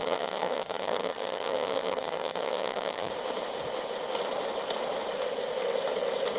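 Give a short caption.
Steady rain falling, an even dense wash of drops that holds the same level throughout.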